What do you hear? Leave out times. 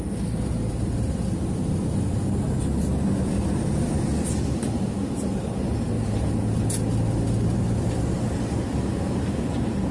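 Mercedes-Benz bus driving along a road, heard from the driver's seat: a steady low drone of engine and tyre noise whose engine note rises and falls a little.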